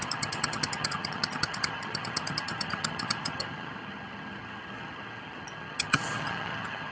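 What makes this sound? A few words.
keyboard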